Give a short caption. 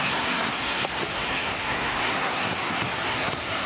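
Steady rain falling on wet pavement and fallen leaves, with cars passing on the wet road.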